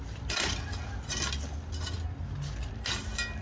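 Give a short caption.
Metal hoe blade chopping and scraping into dry, stony soil, drawing earth up around young corn plants.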